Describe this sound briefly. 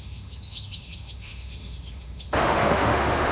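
Small birds chirping and calling over a quiet woodland background.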